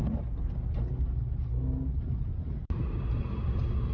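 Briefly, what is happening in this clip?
Mk2 Renault Clio's engine revving hard, rising and falling in pitch, with tyres skidding, heard as a string of short clips with abrupt cuts between them.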